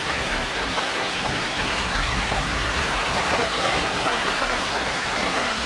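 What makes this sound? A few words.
stream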